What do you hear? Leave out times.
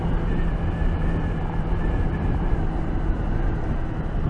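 A police-style siren wailing in three slow cycles, each rising quickly, holding.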